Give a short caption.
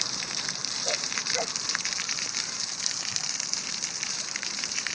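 Splash-pad fountain jet spraying water up from the ground and falling onto wet concrete.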